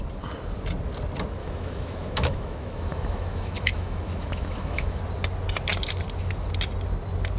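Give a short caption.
Scattered small clicks and scrapes of a screwdriver working the tiny terminal screws on an old Zinsco two-pole circuit breaker, with the plastic breaker and its wires being handled, over a low steady rumble.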